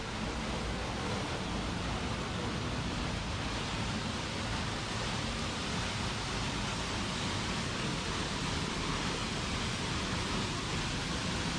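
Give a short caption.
Peričnik waterfall's water crashing into its plunge pool.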